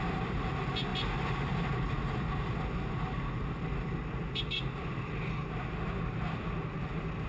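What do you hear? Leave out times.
TVS Apache RTR 180 motorcycle's single-cylinder engine running under steady wind rush on the microphone, with a horn giving short beeps.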